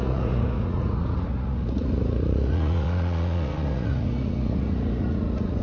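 ATV engine running under way, heard from on board the quad. Its revs rise and fall once about halfway through.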